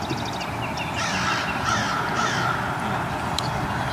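Crow cawing three times in quick succession, harsh calls about half a second apart. Another bird's rapid trill sounds at the start, and a single sharp click comes near the end.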